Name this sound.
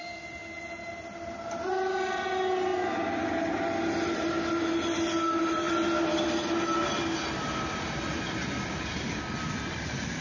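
freight train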